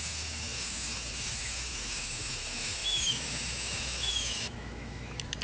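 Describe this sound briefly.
Aerosol spray can of primer spraying in one long steady hiss, laying a light coat of primer over a bare spot.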